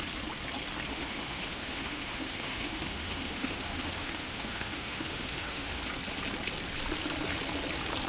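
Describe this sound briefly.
Water fountain running: a steady splash and trickle of falling water.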